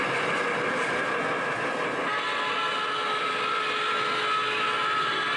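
O gauge three-rail model steam train with its passenger cars running past on curved track: a steady rolling rumble of wheels on rails. A steady high tone joins about halfway through.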